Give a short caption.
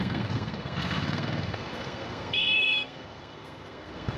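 A vehicle running on the road under a steady rushing noise.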